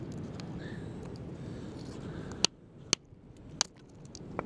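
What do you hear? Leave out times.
Hammer striking a concretion, a rock nodule, again and again to crack it open: a dozen or so sharp knocks at irregular intervals over a steady low background noise.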